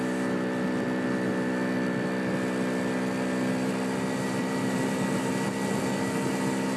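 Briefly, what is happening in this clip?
MZ ETZ 250's single-cylinder two-stroke engine pulling under way.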